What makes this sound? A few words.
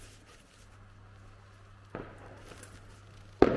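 fireworks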